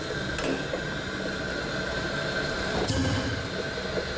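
Pneumatic ATEX drum tipper's air-driven hydraulic power unit running steadily with a hiss as it lowers a clamped 220-litre plastic drum. Two short sharp sounds cut in, about half a second in and about three seconds in.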